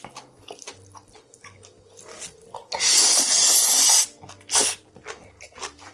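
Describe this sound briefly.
Close-miked eating of bibim noodles and grilled pork neck: wet chewing and small clicks all through.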